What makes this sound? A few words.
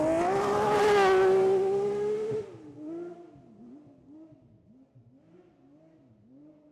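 rally car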